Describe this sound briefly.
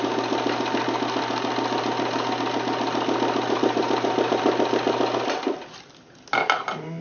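Kenmore 158.1914 sewing machine running at a fast, even stitch for free-motion embroidery, a steady motor hum under the rapid needle strokes.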